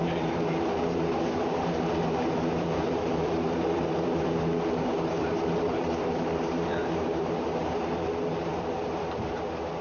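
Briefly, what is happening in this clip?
Light aircraft's engine heard from inside the cockpit while taxiing after landing.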